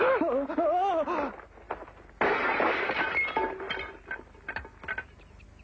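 A wavering pitched wail lasting over a second, then a crash of something breaking and shattering, with scattered clinks and knocks of pieces coming down after it.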